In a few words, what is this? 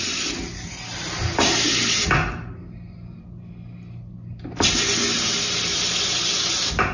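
water tap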